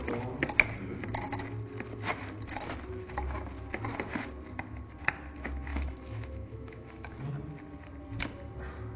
foodgallery-convivio 2
opening a wine bottle
#foodgallery
MAR, Italia